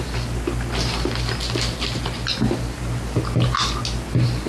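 A person chewing a mouthful of crisp leafy salad greens, with faint crunching and small clicks.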